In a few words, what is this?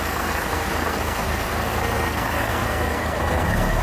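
truck engine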